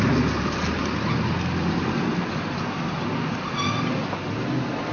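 Street traffic noise: a steady low vehicle engine rumble under general road noise, easing off after about two seconds.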